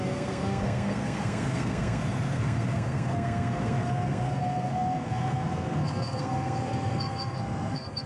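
Hiroshima Electric Railway 1900-series streetcar, car 1903, rolling past close by on wet street track: a steady rumble of wheels on rail and running gear. Midway a whine rises slowly in pitch, and near the end there is a faint, broken high squeal.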